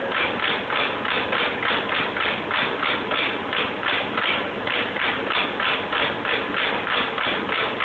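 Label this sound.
ticking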